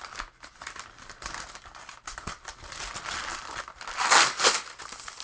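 Packaging wrap crinkling and rustling as it is pulled open by hand, in uneven bursts, loudest twice a little after three and a half seconds in.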